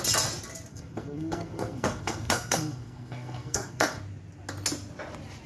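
Light metallic clicks and knocks of aluminium screen-frame strips being handled and fitted on a workbench, with a voice talking in the background.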